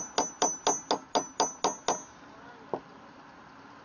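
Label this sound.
hammer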